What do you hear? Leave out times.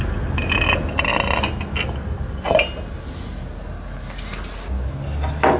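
Metal parts of a Velosolex rear wheel hub clinking and knocking as they are handled: a run of light clinks.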